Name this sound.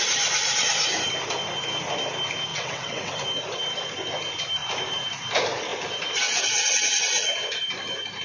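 whistle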